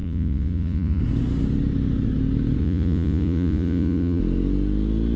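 BMW R1250 GS's 1254 cc boxer-twin engine pulling hard in second gear. Its pitch climbs steadily through the second half as the bike accelerates.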